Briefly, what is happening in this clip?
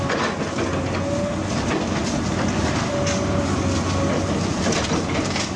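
Komatsu PC200LC hydraulic excavator running with a steady diesel hum as its bucket tears into a wooden house, with frequent cracks and crashes of breaking wood and falling debris.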